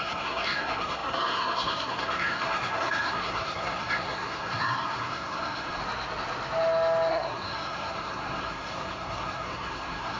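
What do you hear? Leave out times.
Sound system of an MTH O-gauge 2-8-0 steam locomotive model blowing its whistle.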